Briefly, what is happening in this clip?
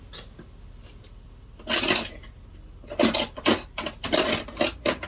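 Makeup items being rummaged through in search of a brush.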